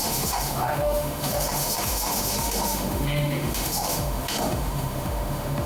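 Metal spatula scraping and clanking against a wok as rice is stir-fried, a run of short scrapes and clinks with one sharper clank about four seconds in.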